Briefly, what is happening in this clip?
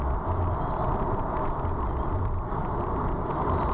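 Steady in-cabin road noise of a car cruising at around 50 to 60 mph: a low tyre-and-engine rumble with wind noise, recorded through a dashcam microphone.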